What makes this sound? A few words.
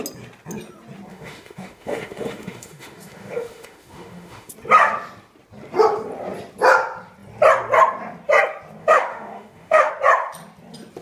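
dog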